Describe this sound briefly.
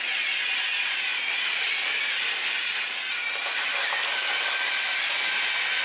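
Battery-powered motorized TrackMaster toy engines running on plastic track: a steady whirring of small motors and gears with a faint high whine.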